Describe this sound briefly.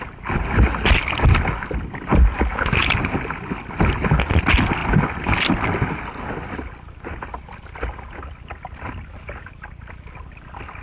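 River water rushing and splashing against the bow of a paddled boat running a riffle, with loud irregular splashes.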